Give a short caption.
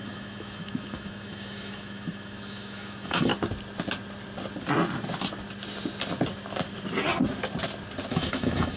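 Soft, scattered thumps and rustles of house cats tussling on a carpet under a stool.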